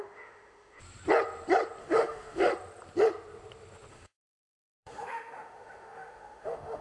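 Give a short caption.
Maremma sheepdog barking. A few single barks come first.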